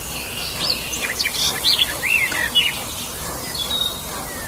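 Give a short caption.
Small birds chirping in flurries of short, high calls, with a couple of quieter pauses, over a faint low rumble.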